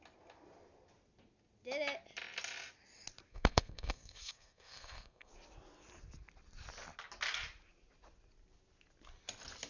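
Clattering knocks with rubbing and handling noise as a handheld phone camera is moved about; a few sharp knocks about three and a half seconds in are the loudest.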